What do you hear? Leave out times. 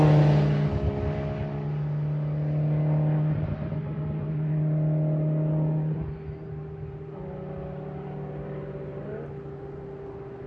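Race cars going by on a formation lap, their engines at moderate revs. Each engine's pitch drops as it passes.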